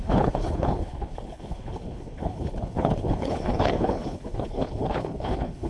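Wind rumbling on the microphone, with a hooked mullet splashing and thrashing at the water's surface as it is played in close.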